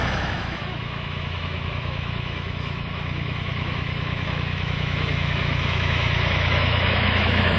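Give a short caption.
Two tractor engines running as the tractors drive past close by, one after the other.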